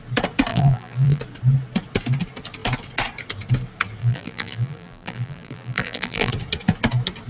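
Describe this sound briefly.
Typing on a laptop keyboard: irregular runs of quick key clicks.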